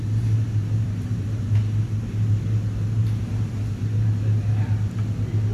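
A steady, low mechanical hum with a faint rumble under it, unbroken and unchanging throughout.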